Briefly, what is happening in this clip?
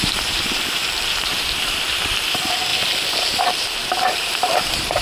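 Chopped peppers and tomatoes sizzling in hot oil on frying lamb pieces in a metal cauldron over a wood fire.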